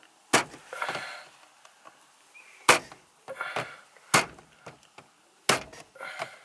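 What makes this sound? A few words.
tapping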